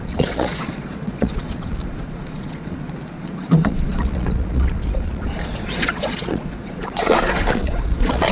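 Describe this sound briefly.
A hooked fish thrashing and splashing at the surface right beside an inflatable boat.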